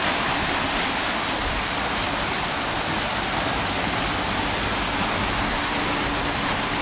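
Steady rush of water pouring over an artificial rock waterfall.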